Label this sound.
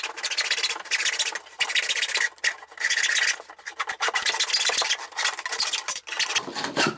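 hacksaw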